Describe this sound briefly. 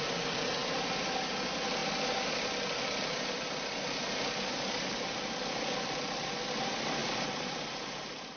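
Pressure washer running steadily, with the spray hiss of an 18-inch rotary surface cleaner working a wet floor.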